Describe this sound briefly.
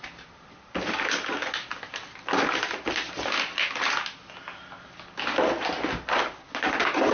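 Clear plastic parts bags crinkling and rustling as they are handled and shifted in a cardboard kit box, with small clicks and knocks from the bagged parts.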